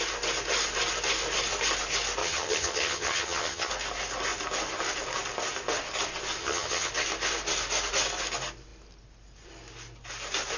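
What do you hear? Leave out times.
Shaving brush working thick Cella soap lather over a stubbled scalp.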